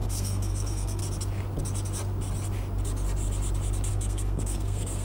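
Felt-tip marker writing on paper: faint, quick scratchy strokes as words are written by hand, over a steady low hum.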